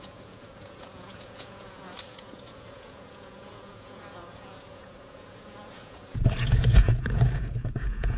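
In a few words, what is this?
insect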